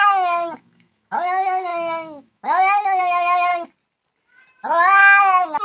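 A cat meowing loudly, a run of long, drawn-out meows of about a second each with short pauses between them.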